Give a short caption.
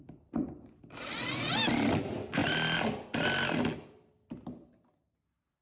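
Cordless impact driver driving a screw into a plywood subfloor in three short bursts, stopping and starting to leave the screw head standing at a set height. A knock and a few clicks come before it, and a single clack follows as the driver is set down.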